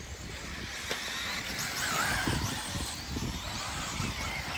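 Electric motors of several 1/10-scale off-road RC buggies whining as the cars race past, the pitch sweeping up and down as they accelerate and brake.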